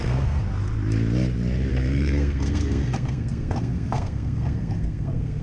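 KTM 250 SX two-stroke motocross engine running at low revs, its pitch rising a little about half a second in. Several sharp mechanical clicks come through the middle.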